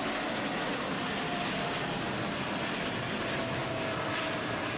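Twin turbofan engines of a Boeing 787-9 Dreamliner climbing out after takeoff. A loud, steady jet rush with faint whining tones that drift slightly lower in pitch.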